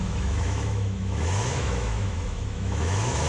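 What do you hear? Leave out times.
Chevy S10 pickup's engine running loud and straight-piped, with the muffler cut off, heard at the open exhaust pipe.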